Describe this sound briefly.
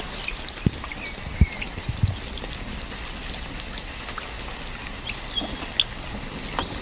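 Steady rain with water trickling and dripping, and small birds chirping on and off; a few sharp taps.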